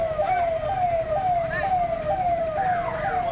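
Police vehicle siren sounding a repeating tone that slides down in pitch and snaps back up, about two cycles a second.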